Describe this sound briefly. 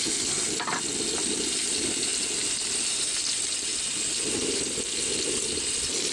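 Whole striped red mullet frying in hot oil, the oil sizzling and bubbling steadily around the fish, with a couple of short clicks.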